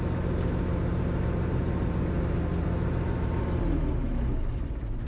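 Minneapolis-Moline A4T 1600 tractor engine running at a steady speed, then throttled back about four seconds in, its pitch falling as it slows.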